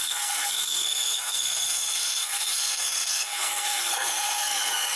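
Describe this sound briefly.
Delta benchtop band saw running and cutting through a thick wooden board, a steady sawing noise with a few small clicks.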